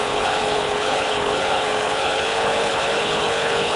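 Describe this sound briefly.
Dirt modified race car's V8 engine heard from inside the car at racing speed.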